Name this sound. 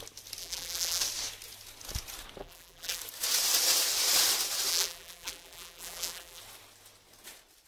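plastic bag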